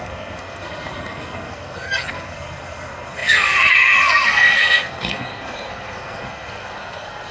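A horse whinnying once, a long quavering call about three and a half seconds in that lasts about a second and a half.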